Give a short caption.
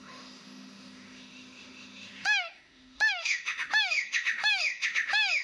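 Gray francolin calling.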